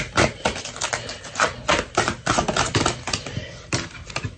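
A deck of oracle cards being shuffled by hand: a quick, irregular run of short card clicks and snaps.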